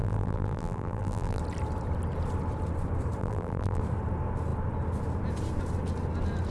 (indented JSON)
{
  "title": "Lincoln Park Beach, Seattle, WA, USA - Ferry departure",
  "date": "2020-05-01 12:30:00",
  "description": "Lincoln Park Beach, ferry departure, helicopter flying overhead, leaving behind sound of waves lapping from ferry COVID-19",
  "latitude": "47.53",
  "longitude": "-122.40",
  "altitude": "10",
  "timezone": "America/Los_Angeles"
}